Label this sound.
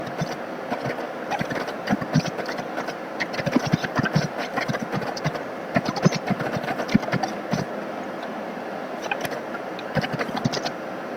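computer keyboard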